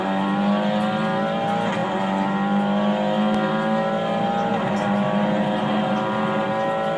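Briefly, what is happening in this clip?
Formula 4 race car engine accelerating hard at a race start.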